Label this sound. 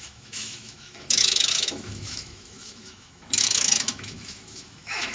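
ratchet wrench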